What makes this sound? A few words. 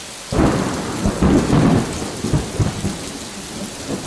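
thunderstorm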